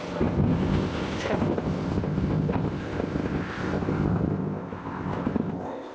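Wind buffeting the microphone: a loud, rough, continuous rumble.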